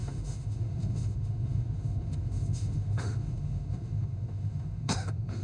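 Hyundai Grand i10 Nios driving, its engine and road noise a steady low rumble heard inside the cabin as the car pulls away with the clutch being let out. A few short knocks sound over it; the loudest comes about four and a half seconds in.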